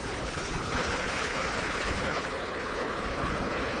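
Steady rush of water through a tube water slide as a tube rider goes down it. The rush gets brighter about a second in.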